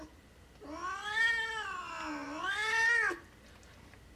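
A mother cat in labour, calling. The tail of a short meow comes first, then one long, loud yowl that rises, dips and rises again in pitch before it breaks off.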